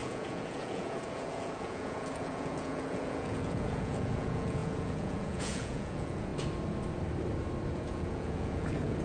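Subway station noise beside a New York City subway train standing at the platform with its doors open: a steady mechanical hum with passengers' footsteps. A low rumble builds from about three and a half seconds in, and there is one short sharp noise about five and a half seconds in.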